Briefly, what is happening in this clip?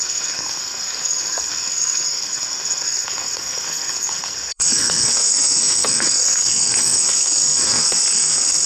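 Steady high-pitched shrilling of a rainforest insect chorus, with a few faint clicks.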